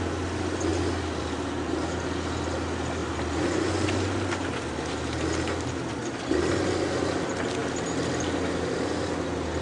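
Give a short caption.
Diesel engine of a Cat 320 CL excavator-based harvester running steadily under load, with hydraulic noise and a few knocks and cracks as its Log Max 10000 head handles trees.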